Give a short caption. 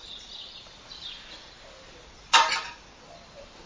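A metal spoon tapping against clear plastic dessert cups as crumbled cake is spooned in.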